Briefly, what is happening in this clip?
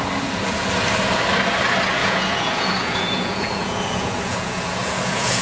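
A RegioShuttle diesel railcar set passing close by on the station track, its underfloor diesel engine running with a steady hum and the wheels rumbling over the rails.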